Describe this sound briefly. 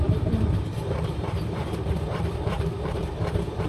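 Motor-driven spindle machine running with a steady hum as it turns an iron wok blank.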